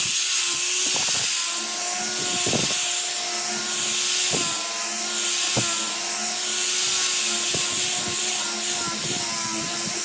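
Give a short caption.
Angle grinder with a sanding pad sanding a curved pine block: a steady motor whine over the hiss of abrasive on wood, its pitch wavering slightly as the pad is pressed and moved.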